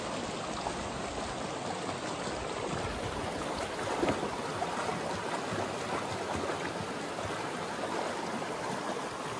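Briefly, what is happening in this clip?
Shallow river running fast over rock ledges and small rapids: a steady rush of churning white water.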